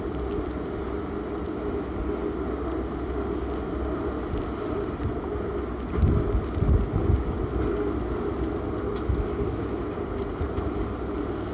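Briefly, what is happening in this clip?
KU 800/12 bucket-wheel excavator running: a steady low mechanical drone.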